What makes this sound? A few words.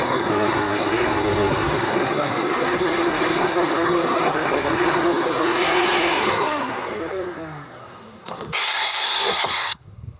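vacuum cleaner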